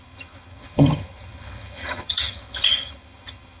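Winter Blade Co Severn folding knife handled at close range: a soft thump about a second in, then a few sharp clicks as its back lock and blade are worked.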